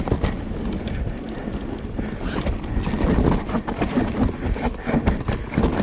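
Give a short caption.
Mountain bike rolling down a rough dirt trail: tyres on dirt and a steady run of irregular rattles and knocks from the bike over bumps, with wind buffeting the microphone.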